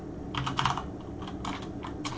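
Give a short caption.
Typing on a computer keyboard in short flurries.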